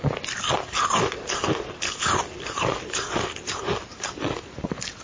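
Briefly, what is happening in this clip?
A person chewing and crunching ice close to the microphone, with rapid, irregular crunches going on without a break.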